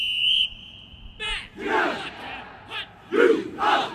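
A drum major's whistle holds one high note and cuts off about one and a half seconds in. Then the marching band yells short calls together, with loud shouts near two seconds and again about three and a half seconds in.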